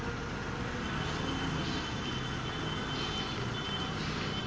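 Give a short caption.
Diesel engine of a heavily overloaded multi-axle lorry labouring up a steep hairpin bend, its pitch wavering as it pulls, getting steadily louder as the truck draws near.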